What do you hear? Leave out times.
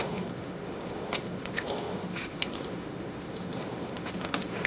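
Purple slime being squeezed, kneaded and pulled apart by hand.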